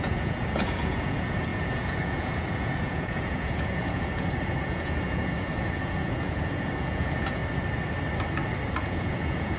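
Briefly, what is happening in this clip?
Steady hum and faint whine from running air-conditioning outdoor units, with a few faint clicks as a plastic sensor connector and multimeter probes are handled.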